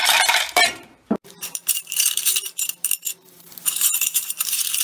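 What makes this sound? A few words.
bench grinder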